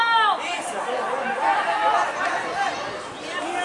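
Several men's voices shouting and calling out over one another during a football match; a loud shout with a falling pitch opens it.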